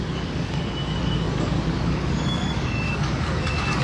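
Diesel engine of a Volvo wheeled excavator running steadily with a low rumble.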